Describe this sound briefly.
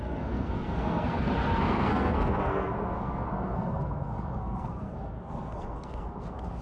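Road traffic passing.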